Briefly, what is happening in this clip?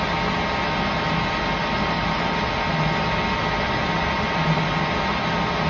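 Clausing-Metosa 14 x 40 engine lathe running under power.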